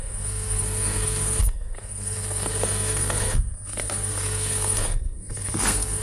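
Steady electrical hum and hiss with a thin high whine, the background noise of a microphone and sound system. Four brief knocks come about every two seconds, and after each one the hiss briefly drops out.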